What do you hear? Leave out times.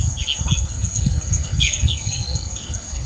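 Birds chirping and calling over a steady high insect drone.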